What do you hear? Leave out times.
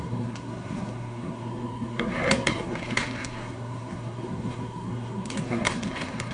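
Salad being tossed with tongs in a glass bowl: faint scattered clicks and rustles of the tongs against the glass and leaves.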